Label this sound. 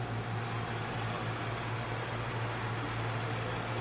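tractor engine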